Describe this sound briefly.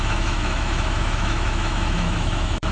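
Navistar MaxxForce DT inline-six diesel idling steadily while a forced DPF regeneration test is commanded.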